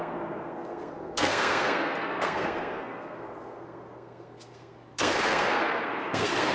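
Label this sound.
pistol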